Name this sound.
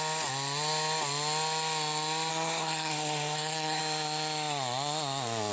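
chainsaw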